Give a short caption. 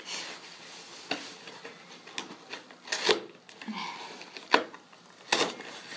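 Hands picking at and prying open a cardboard shipping box: irregular sharp clicks, taps and scrapes of cardboard being handled.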